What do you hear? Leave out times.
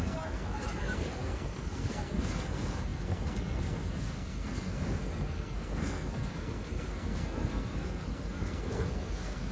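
Passenger train rolling along the track, a steady low rumble heard from an open-air car.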